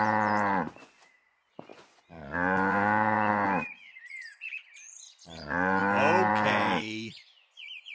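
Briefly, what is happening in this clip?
Cattle mooing.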